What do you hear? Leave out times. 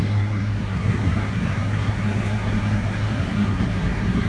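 New Holland combine harvester running steadily while harvesting soybeans, heard from inside the cab: a loud, steady low drone of engine and threshing machinery.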